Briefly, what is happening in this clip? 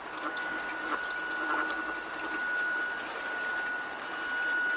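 Water churning and trickling as a radio-controlled toy pirate ship's propeller drives and turns it in a small tub of water, with a steady high whine throughout. A refuse collection lorry makes noise in the background.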